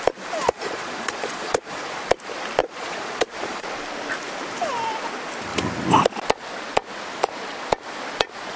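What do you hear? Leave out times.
Knife chopping pork on a wooden block.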